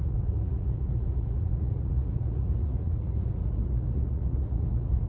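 Steady low rumble of a car cruising on a motorway, heard from inside the cabin: road and engine noise with no change in pitch or level.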